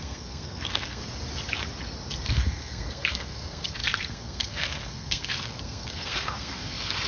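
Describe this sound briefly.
Footsteps splashing through about an inch of standing water on a flat roof.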